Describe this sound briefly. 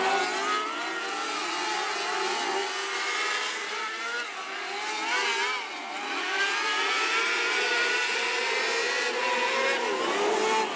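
A pack of small open-wheel dirt-track race cars at racing speed. Several engines run at once, their pitch rising and falling as they accelerate and lift.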